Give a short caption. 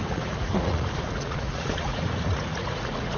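Shallow river water running over stones, a steady rush.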